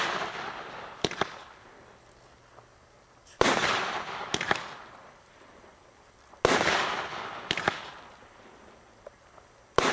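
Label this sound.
fireworks cake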